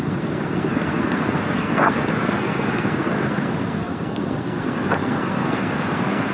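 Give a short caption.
Steady distant rumble of the Space Shuttle's rocket boosters and main engines during ascent, heard from the ground, with a few short clicks scattered through it.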